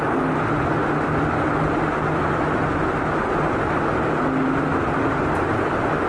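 Steady background rumble and hiss with a faint low hum; no distinct events.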